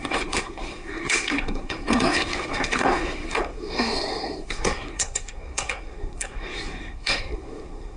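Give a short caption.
Scattered metallic clicks and clinks of a wrench working the valve adjuster lock nuts on a GY6-type scooter engine as they are snugged tight, with a few longer stretches of handling noise.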